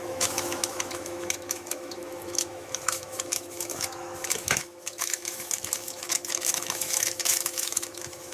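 Thin plastic packaging bag being crinkled and rustled by hand as it is opened and the parts are pulled out: a dense, irregular run of sharp crackles, with a single knock a little under five seconds in.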